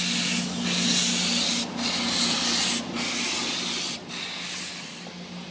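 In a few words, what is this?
steam locomotive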